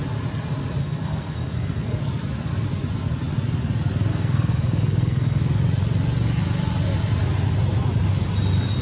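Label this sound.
vehicle engine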